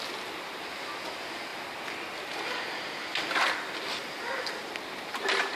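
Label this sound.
ambient noise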